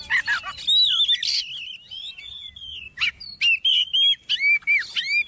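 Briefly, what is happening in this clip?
Oriental magpie-robin (kacer) singing.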